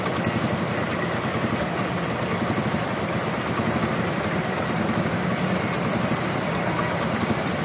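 Small engine running steadily, a low even drone with a thin, steady high whine above it.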